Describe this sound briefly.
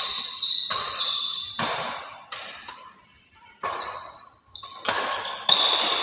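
Badminton rally.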